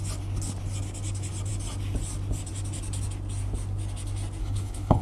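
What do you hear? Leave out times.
Felt-tip marker writing on paper: short, irregular scratching strokes as words are written by hand, with a few faint clicks.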